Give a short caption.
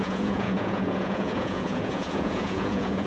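Rally car's engine revving hard, heard from inside the cabin, its note rising and falling again and again through gear changes and braking, over a constant rush of tyre and gravel noise from the unsealed road.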